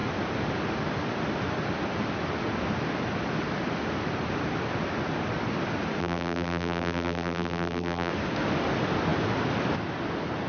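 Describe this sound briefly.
A mountain river rushing over boulders and small cascades: a steady, fairly loud hiss of running water.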